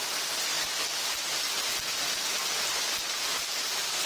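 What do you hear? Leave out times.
Heavy thunderstorm downpour hissing steadily on tree foliage.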